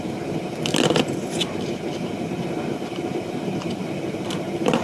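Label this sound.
wire cutters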